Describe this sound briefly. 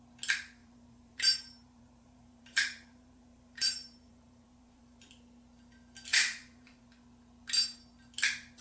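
Zippo Classic Street Chrome lighter's hinged lid being flipped open and snapped shut over and over: about thirteen sharp metallic clicks, each with a brief ring.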